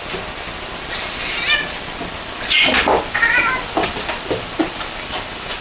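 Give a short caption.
A cat meowing faintly a few times.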